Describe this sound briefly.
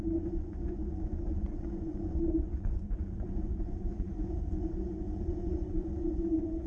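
Riding noise of a fat bike picked up by an action camera on the bike: a steady low rumble of wind and tyres rolling over asphalt, cobbles and grass, with a constant hum and a few brief clicks and knocks from the bike.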